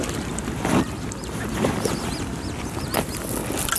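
Eurasian coot chicks peeping in short, high, arching notes, repeated several times a second, over a steady low rush of wind and lapping water. Two sharp knocks stand out, about one and three seconds in.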